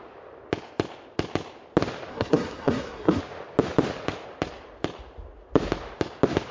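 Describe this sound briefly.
Lesli Präsident Pyro firework battery firing shot after shot.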